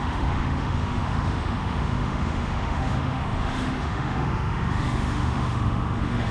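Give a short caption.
A steady low rumble with a fainter hiss above it and a few faint ticks, with no clear single event.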